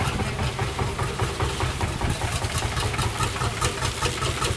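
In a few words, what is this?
tractor engine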